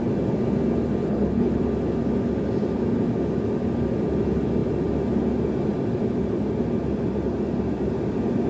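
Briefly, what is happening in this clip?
Steady engine drone of a small passenger plane in flight, heard inside the cabin: an even, unchanging low hum with faint steady whines above it.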